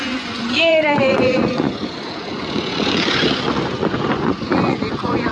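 Motorcycle engine running steadily while riding along a road, with a brief voice about half a second in.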